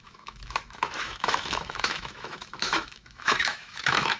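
Clear plastic blister pack of a soft-plastic shrimp lure being pried off its cardboard backing, crinkling and crackling in irregular bursts, loudest near the end.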